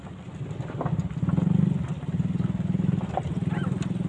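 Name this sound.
motorcycle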